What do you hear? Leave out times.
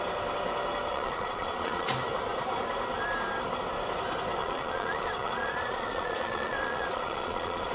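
Radio-controlled hydraulic excavator working sand: a steady machine whine and engine-sound hum.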